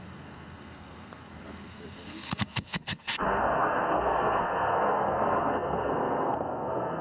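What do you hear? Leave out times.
E-class model rocket motor firing.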